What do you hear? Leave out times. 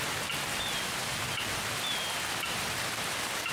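Tropical downpour with rolling thunder.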